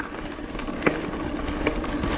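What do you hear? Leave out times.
Mountain bike rolling downhill on a dirt and loose-gravel track.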